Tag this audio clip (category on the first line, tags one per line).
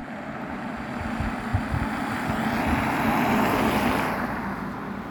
Sound effects > Vehicles
studded-tires
asphalt-road
car
wet-road
moderate-speed
passing-by